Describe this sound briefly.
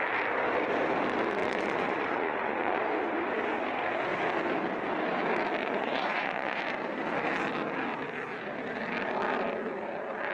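Loud, steady jet engine noise from an F-22 Raptor's twin turbofan engines as the fighter climbs overhead.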